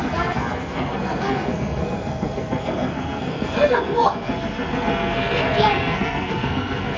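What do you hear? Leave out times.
Steady running noise of a Singapore MRT C751B train, heard from inside the carriage: a continuous rumble of wheels on rail and traction motors under way. Passengers' voices come and go over it.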